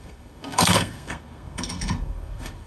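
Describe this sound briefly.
Metal tools and engine parts clinking and knocking in irregular strokes during the stripping of a Peugeot 103 moped engine's bottom end.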